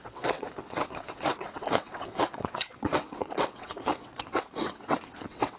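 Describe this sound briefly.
Close-miked eating of spicy instant ramen.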